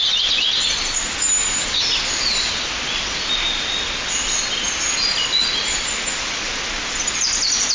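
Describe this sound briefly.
Small birds chirping and twittering quietly, many short overlapping calls and trills, over a faint steady hiss.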